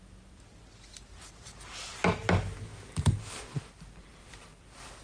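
Two sharp taps close together about one and a half seconds in, then a few fainter taps, as baseball cards are handled on a cloth-covered table.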